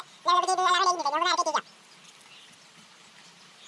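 A high-pitched human voice speaking or calling in two short stretches over the first two seconds, then only faint background noise.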